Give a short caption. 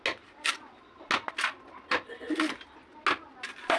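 Machete chopping into a bamboo stalk.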